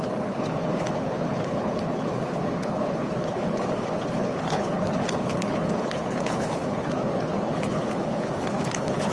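Cab interior of a MAN TGA 480 truck at cruising speed: the steady drone of its straight-six diesel and the road noise, with a steady tone running through it. Scattered light ticks and rattles come mostly in the middle.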